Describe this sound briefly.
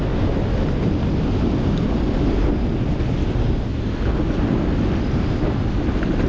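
Wind buffeting a GoPro action camera's microphone while skiing downhill, a steady low rumble with skis hissing over the snow underneath.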